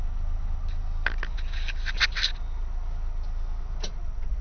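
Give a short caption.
Cab noise of a 1990 Suzuki 4x4 mini truck running.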